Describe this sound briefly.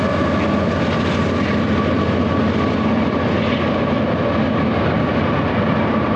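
Freight train of tank cars rolling past close by, a steady loud rumble of wheels on rail.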